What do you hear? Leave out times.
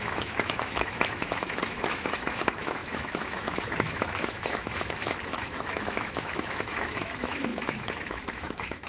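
Audience applauding.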